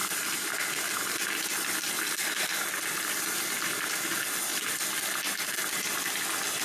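Water simmering in a double boiler under a pitcher of melted wax: a faint steady hiss with many small scattered ticks and pops.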